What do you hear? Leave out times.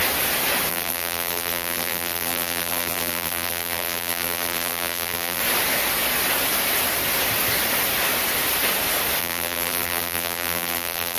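Steady rain falling on a corrugated zinc roof: an even, unbroken hiss of drops with no thunder or single strikes standing out.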